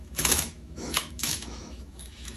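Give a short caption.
Adhesive tape stuck to a cat's paws pulling off a woven rug as it steps, giving a few faint, short sticky crackles.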